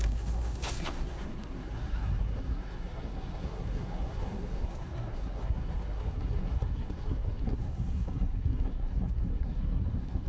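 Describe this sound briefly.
Off-road vehicle driving over a rough dirt track: a steady low rumble of engine and tyres, with wind buffeting the microphone held out of the window.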